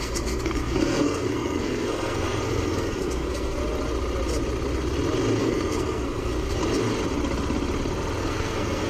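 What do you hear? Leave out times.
Zongshen RX3's 250 cc single-cylinder engine running steadily while the motorcycle rides along a dirt track.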